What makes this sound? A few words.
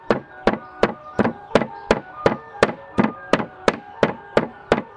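cleaver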